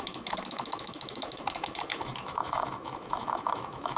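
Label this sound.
mouse button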